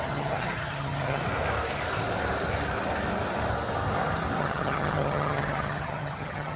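Model camel-class steam locomotive and tender running along the track, its electric motor and wheels on the rails making a steady, even rumble with no chuff rhythm, a little quieter near the end.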